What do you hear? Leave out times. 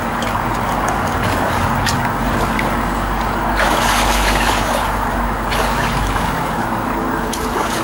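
Water splashing and sloshing as a swimmer moves through a pool.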